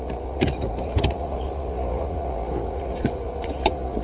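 A steady motor hum, with scattered sharp clicks and knocks as a fishing line and rod are handled in a small wooden boat while a hooked fish is brought in.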